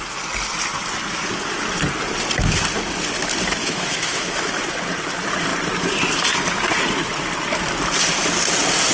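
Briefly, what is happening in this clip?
Steady rush of a small stream running over rock, with scattered knocks and rustles of dry brush.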